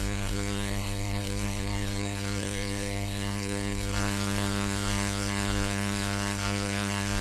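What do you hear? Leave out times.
A steady, loud machine hum with several held tones stacked over a low drone.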